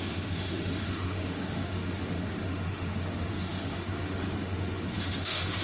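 Steady low kitchen hum and rumble while fried potato fries drain in a wire mesh skimmer over a wok of oil, with two brief metallic clinks near the end as the skimmer meets the wok.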